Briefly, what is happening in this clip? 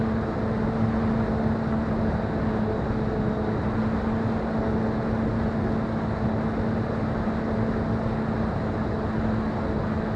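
Electric motor and propeller of a small FPV model plane running steadily under power, heard from the onboard camera with wind rushing past: a constant hum over a rushing noise.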